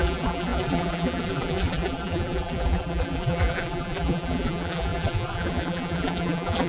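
Hot oil sizzling and bubbling steadily around pieces of battered stuffed tofu frying in shallow oil in a pot. There is one sharp click near the start as metal tongs turn the pieces.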